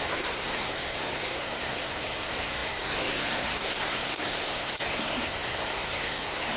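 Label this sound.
creek water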